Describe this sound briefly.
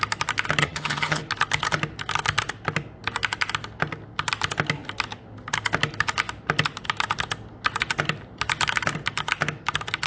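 Steady, fast typing on a Royal Kludge G68 mechanical keyboard with linear RK red switches: a continuous run of keystroke clacks, broken only by short pauses. The stabilizers are lubed, and the stabilizer wires make little noise.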